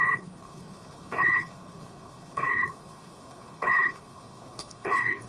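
Pactor data signal from an SSB radio: short two-tone beeping bursts repeating regularly, about one every 1.25 seconds, as the Pactor II modem and radio exchange email data.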